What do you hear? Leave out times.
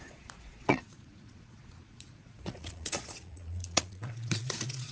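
Glass jars and bottles clinking now and then as they are handled and filled with pomegranate seeds and quince slices.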